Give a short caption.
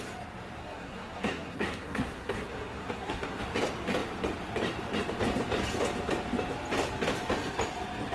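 HB-E300 series hybrid train moving off and passing close by, its wheels clacking over rail joints and points.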